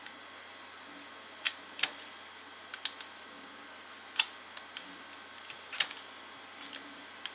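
Irregular sharp metal clicks and taps, about five clear ones and some fainter, from a hand tool working the lock nut on a radio-controlled car's front coil-over damper as it is tightened to set ride height.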